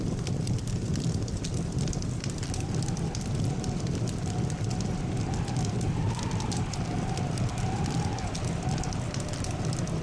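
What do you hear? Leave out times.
Wooden funeral pyre burning: a steady low rush of flames with constant crackling and popping.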